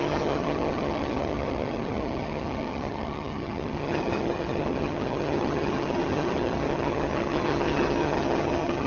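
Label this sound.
freight train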